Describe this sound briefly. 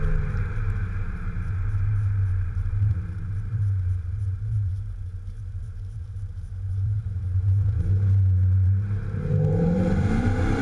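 Exhaust of an Audi A7 3.0 BiTDI, a twin-turbo V6 diesel, with a deep low drone while driving.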